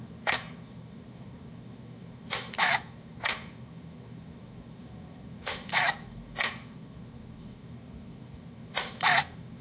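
Canon 5D DSLR shutter firing with the mirror out of action and no lens mounted, three times about three seconds apart. Each shot is a sharp click, a short mechanical whir, and a second click about a second later, with a lone closing click just after the start.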